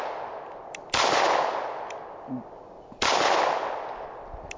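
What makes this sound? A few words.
pistol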